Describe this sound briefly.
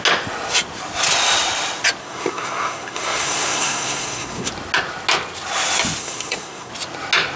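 Sharp metallic taps as a screwdriver is punched through the bottom of spin-on oil filter cans to drain them before removal.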